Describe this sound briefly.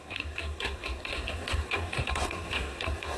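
Light metallic clicking and ticking as a steel clevis and lock nut are spun by hand onto the threaded pushrod of an E90 brake booster.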